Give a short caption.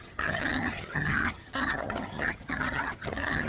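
Pomeranians growling and grumbling at each other in short, repeated bouts.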